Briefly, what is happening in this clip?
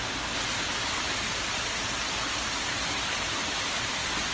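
Small waterfalls splashing down a rock wall, a steady rushing hiss of falling water.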